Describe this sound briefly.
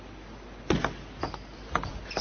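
Table tennis rally.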